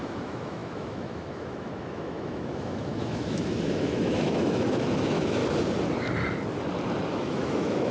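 Ocean surf breaking and washing over a rock shelf, a steady rush that swells louder around the middle and then eases.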